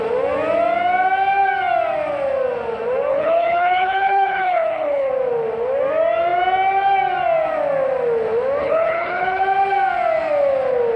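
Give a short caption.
Civil defence siren wailing.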